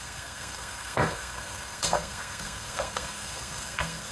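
Sliced bottle gourd and green onion sizzling in a frying pan with perilla oil while a wooden spatula stirs them, knocking against the pan four times, about once a second.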